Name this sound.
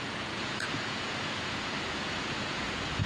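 computer mouse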